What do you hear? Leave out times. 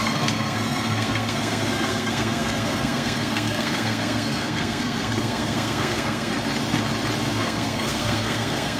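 Small coal-dust pellet press running steadily with an even, low machine hum and a couple of faint knocks.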